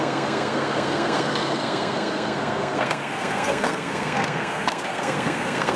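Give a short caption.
Steady machinery hum and whir in a dairy plant.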